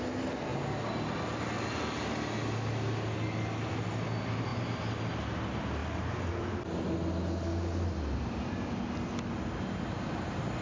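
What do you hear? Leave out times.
Transit buses running at a street stop, their engines humming and changing pitch as they move off.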